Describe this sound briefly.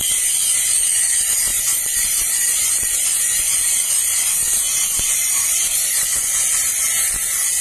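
Shielded metal arc (stick) welding with a 2.5 mm E6013 electrode: the arc keeps up a steady high crackling hiss as the first run is laid around the inside of a flange joint on a galvanized pipe.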